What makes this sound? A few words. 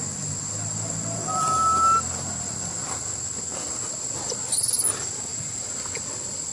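rooster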